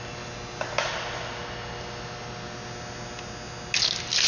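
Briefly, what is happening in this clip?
A low steady hum with a couple of faint clicks.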